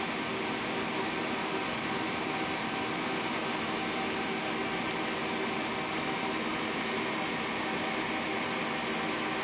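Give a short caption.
Steady drone of industrial machinery.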